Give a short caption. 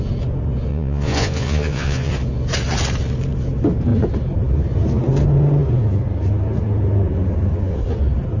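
Car running, heard from inside the cabin as it pulls away slowly: a steady low rumble with a few scattered clicks and knocks.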